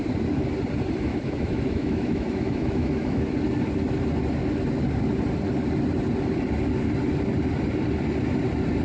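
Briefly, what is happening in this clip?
VR Class Sr3 (Siemens Vectron) electric locomotive standing at the platform, running with a steady mechanical hum.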